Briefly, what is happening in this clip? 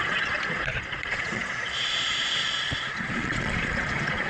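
Scuba diver breathing through a regulator underwater.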